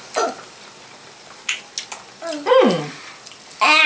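A person chewing a soft gummy candy, with a few faint wet mouth clicks, then a short hum that falls in pitch about two and a half seconds in, and a voice starting just before the end.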